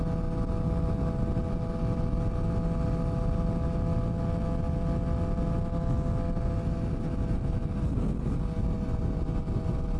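Motorcycle engine running at a steady cruise, its note holding constant with no revving or gear changes, under the low rush of riding wind.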